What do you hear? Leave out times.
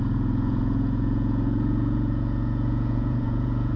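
Honda Shadow V-twin motorcycle engine under way, heard from the rider's seat.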